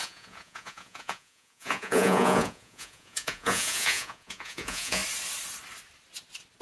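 A sheet of paper being folded and handled, rustling in several short bursts, the loudest about two seconds in.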